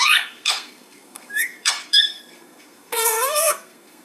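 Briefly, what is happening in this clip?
Alexandrine parakeets calling.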